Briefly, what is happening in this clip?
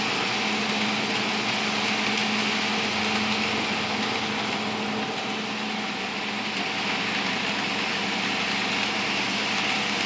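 HO scale model train running on the layout: the steady whir of a Life-Like Proto 1000 NW-2 switcher's electric motor, with its wheels rolling on the rails.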